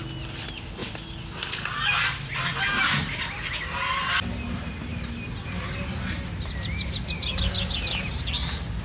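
Birds calling in a garden, with a busy stretch of calls about one and a half seconds in and a rapid run of high repeated notes near the end.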